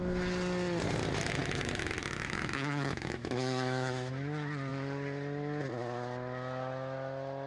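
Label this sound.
rally car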